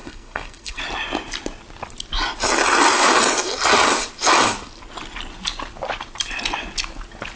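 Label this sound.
noodle slurping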